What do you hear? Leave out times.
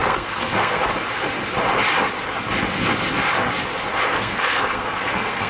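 Oxy-fuel cutting-torch flame hissing steadily as it heats a small steel hook joint, with crackling and snapping from the sparking hot steel.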